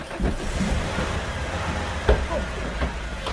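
Van engine running under a steady rushing noise, with a few sharp thumps on the van's ribbed metal cargo floor as a body is bundled in, one near the start and a louder one partway through.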